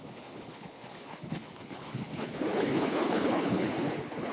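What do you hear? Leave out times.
Wind rushing over the microphone while a snowboard slides and scrapes over groomed snow at speed, the rush swelling and fading in long waves.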